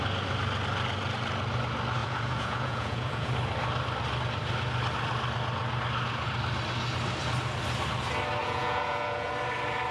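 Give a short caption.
BNSF diesel-hauled freight train passing close by.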